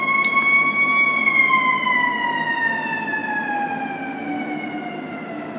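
US fire engine siren, very sharp: one long held tone that slowly drops in pitch and fades over the last few seconds.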